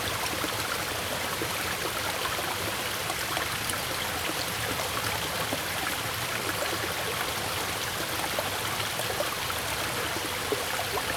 Zhonggua Rd., Puli Township, 南投縣 - Small streams
The sound of water streams
Zoom H2n MS+XY
21 April, ~11:00